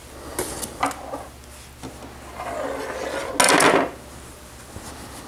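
Cloth reptile bags being handled and pulled open: soft fabric rustling and rubbing. A louder, brief rub comes just before three and a half seconds in, as the cloth brushes over the microphone.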